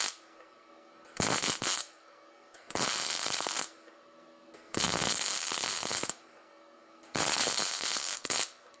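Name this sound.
angle grinder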